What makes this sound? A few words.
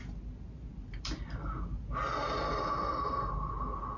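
breath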